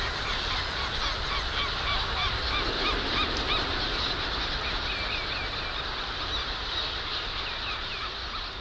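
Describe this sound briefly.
A large flock of birds calling all at once.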